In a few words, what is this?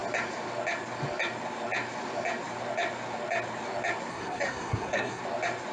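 clock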